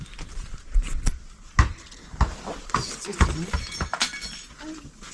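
Scattered knocks and handling noises as a large bag is worked by hand on stony ground, with a few short animal calls in the background.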